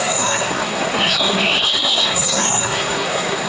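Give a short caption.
Shallow stream running over small rock cascades, a steady rush of water.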